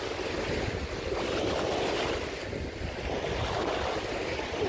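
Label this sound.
sea waves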